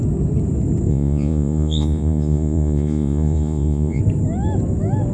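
Outdoor forest ambience: a steady low rumble with a constant thin high whine. There is one short chirp about one and a half seconds in, and a quick run of four short rising-and-falling chirping calls near the end.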